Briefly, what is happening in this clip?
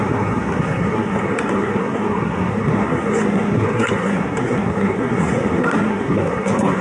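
Steady mechanical hum in the room, with about six short, sharp taps and clicks scattered through it as cardboard paint boxes in plastic wrap are handled.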